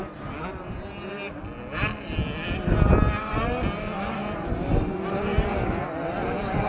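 Several 65cc two-stroke motocross bikes running on the track, their engine pitch rising and falling as the riders work the throttle. Wind buffets the microphone about three seconds in.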